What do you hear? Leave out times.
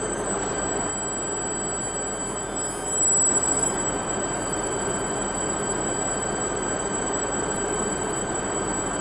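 Steady high-pitched electrical whine from the running test rig of car alternator, relay switches and inductors: several pure tones over a steady hiss.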